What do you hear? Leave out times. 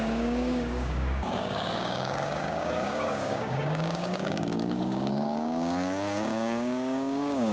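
Car engines accelerating along the road.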